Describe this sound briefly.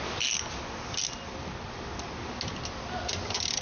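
Metal hand tools clinking and tapping against a steel A/C compressor bracket: a dozen or so separate light clicks, some in quick clusters, over a faint steady hum. They come as a compressor tensioning tool is threaded on and a wrench and ratchet are worked on it.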